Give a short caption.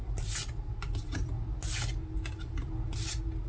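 Pokémon trading cards being flipped through by hand, each card slid off the front of the stack to the back.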